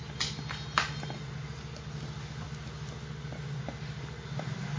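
A few sharp clicks of a screwdriver and screws against an electric fan's metal motor housing during reassembly, the loudest about a second in, over a steady low, fast-pulsing mechanical hum.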